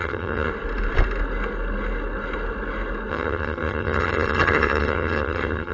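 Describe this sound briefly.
Steady road and wind noise picked up by a camera on a moving bicycle.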